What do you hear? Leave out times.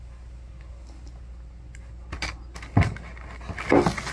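Plastic packaging crinkling and rustling in irregular bursts as items are unwrapped and handled, with a few sharp clicks and knocks.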